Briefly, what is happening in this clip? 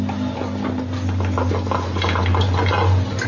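Hammer striking steel on a truck gearbox case.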